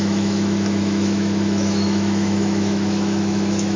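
Kenwood microwave oven running mid-cycle while heating food, a steady low hum.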